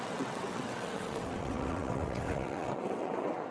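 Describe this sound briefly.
BNSF double-stack intermodal freight train rolling past behind its GE diesel locomotive, a steady noise of engine and wheels on rail.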